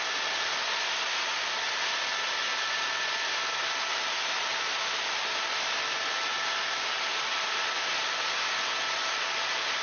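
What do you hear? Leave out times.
Helicopter in flight heard from inside the cabin: a steady rush of engine and rotor noise with several constant whining tones over it.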